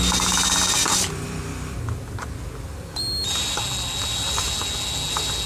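Cordless drill driving a screw into a plastic dome-camera base: the motor whines with rapid clicking and stops with a sharp click about a second in. It starts again about three seconds in and runs steadily.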